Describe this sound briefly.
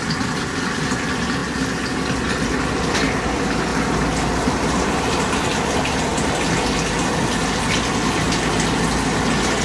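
Water running steadily from a tap, an even rushing sound.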